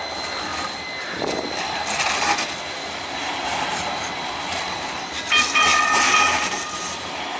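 Hudson-Bergen Light Rail trams running on snow-covered street track, a steady rumble and hiss of wheels and motors. About five and a half seconds in, a loud high-pitched tone sounds for about a second as a tram takes a curve.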